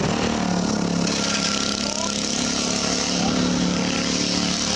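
An engine running steadily, with a hiss joining it about a second in.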